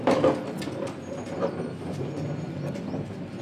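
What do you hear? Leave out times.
Toy front-loader garbage truck being handled and moved on a hard floor: rattling and small clicks over a steady low hum.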